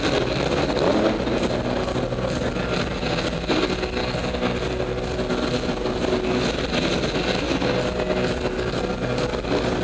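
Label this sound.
motorcycle engine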